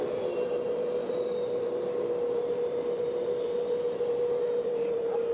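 Electric hydraulic pump of a Kabolite RC hydraulic excavator whining at one steady pitch, dipping slightly near the end.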